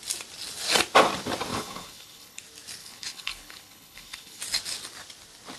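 Crinkling and rustling of small plastic and paper toy packaging handled in the fingers as the capsule holding a doll's yo-yo is opened, in short irregular bursts with small clicks. The loudest burst comes about half a second in.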